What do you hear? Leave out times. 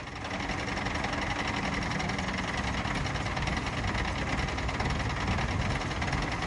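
Mobile crane's engine running steadily under load as it holds and lowers a slung forklift, with a steady high whine above the engine note.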